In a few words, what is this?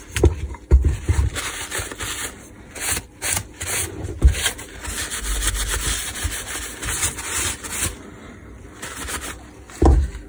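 workbench handling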